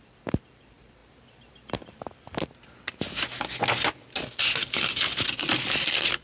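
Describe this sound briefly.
Glossy comic book pages being turned by hand. A few light handling clicks come first.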